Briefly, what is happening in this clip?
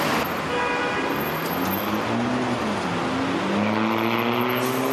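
Busy city-square traffic with buses and trolleybuses passing, their motors giving a whine that rises and falls as they pull away and slow.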